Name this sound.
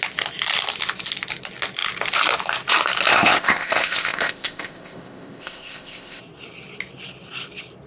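card wrapper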